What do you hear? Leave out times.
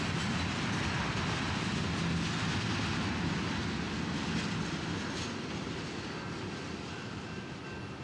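Freight cars of a mixed freight train, covered hoppers and tank cars, rolling past with their wheels running on the rails.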